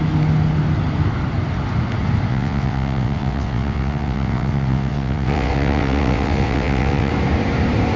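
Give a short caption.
Outdoor rushing noise of running floodwater and wind on the microphone.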